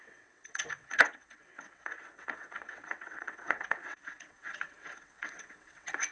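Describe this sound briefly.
Spanner and socket work on a Triumph T120R's alloy crankcase as the remaining case nuts and bolts are undone: irregular metallic clicks, clinks and taps, some in quick clusters.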